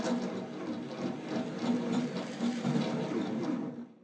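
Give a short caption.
Electric drill turning a line-boring bar whose cutting bit is boring out the hard steel of a loader bucket pin mount.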